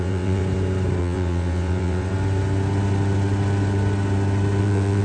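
A small motor running steadily at an even pitch, blowing air into a fire burning inside a steel drum, with a constant rushing noise from the forced-air fire as it throws sparks out the top.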